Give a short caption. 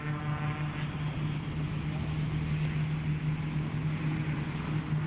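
Piper Malibu single-engine propeller plane taking off under full power.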